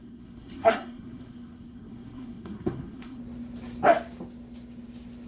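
A dog barking: two sharp single barks about a second in and about four seconds in, with a fainter one between them, over a steady low hum.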